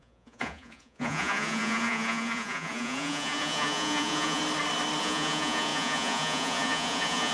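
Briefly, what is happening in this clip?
Kitchen blender, its blades freshly sharpened, blending large chunks of raw beetroot.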